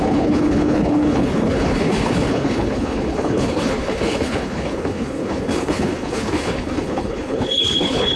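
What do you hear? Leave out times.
Freight train hauled by an EF510 electric locomotive running past.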